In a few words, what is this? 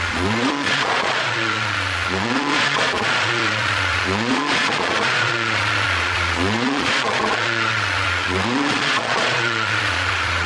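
car engine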